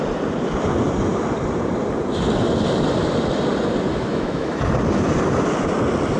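Surf washing onto the beach with wind buffeting the microphone: a steady rushing that grows louder about five seconds in.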